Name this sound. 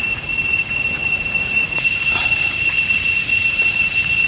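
insect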